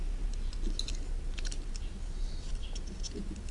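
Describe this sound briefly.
Light, irregular clicks and scratches of small plastic parts being handled, as a plastic canopy is pressed and shifted over a tiny drone frame and its antenna wires are worked through it.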